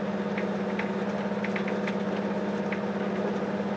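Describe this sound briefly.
SNCF B 81500 railcar running steadily, heard on board: a constant low engine hum with a steady higher tone over it, and scattered light clicks.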